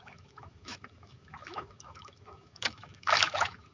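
Water dripping and trickling, with small splashes and light knocks, as a wet handline is hauled in by hand over the side of the boat. A louder splashing rush comes about three seconds in.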